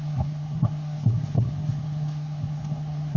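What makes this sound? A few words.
footsteps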